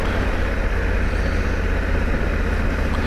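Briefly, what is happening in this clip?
Honda Africa Twin CRF1100's 1084 cc parallel-twin engine running steadily, a deep even drone with a constant noise haze over it.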